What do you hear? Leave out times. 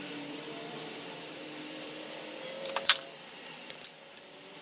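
A few sharp clicks and clinks of small parts being handled on a workbench.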